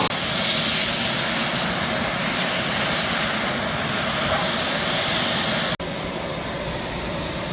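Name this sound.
jet engine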